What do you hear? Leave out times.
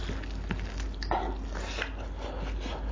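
Close-up eating by hand: wet squishing of rice and curry mashed in the fingers.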